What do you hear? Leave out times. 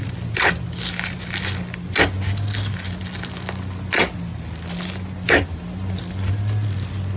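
Foam-bead slime being squeezed and pressed by hand in a plastic tub, giving irregular sharp crackling pops and snaps, a few of them louder than the rest.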